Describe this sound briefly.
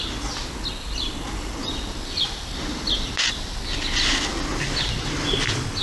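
Scattered short bird chirps, with three sharp clicks.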